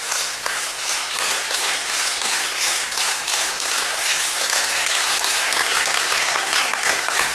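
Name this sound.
applause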